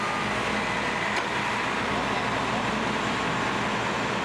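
Diesel engine of a Mack grapple-claw truck running steadily at close range.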